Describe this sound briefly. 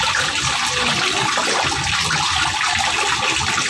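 Water trickling down a ridged stone water-wall fountain and splashing steadily into the pond basin below.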